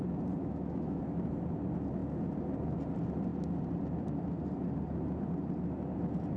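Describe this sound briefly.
Steady low cabin noise inside an Airbus A321-212: its CFM56 engines running and the rush of air along the fuselage, heard from a window seat, unchanging throughout.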